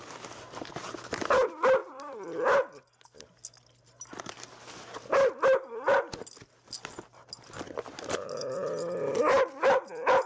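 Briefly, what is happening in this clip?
Pit bull giving short, pitched yips and whines in three clusters while ripping at a cardboard box, with rustling and tearing of cardboard in between.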